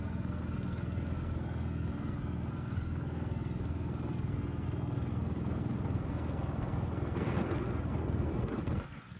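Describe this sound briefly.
Engine of a motorized outrigger boat (bangka) running steadily under way, a constant low drone.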